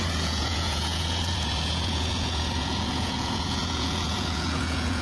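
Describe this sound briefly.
Diesel engine of compact construction equipment running steadily with a low hum.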